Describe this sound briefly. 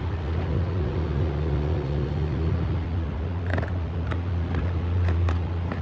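Goats eating feed.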